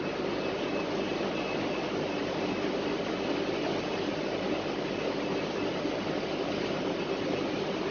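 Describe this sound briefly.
Transit bus heard from inside the passenger cabin: the engine and road noise of the bus running.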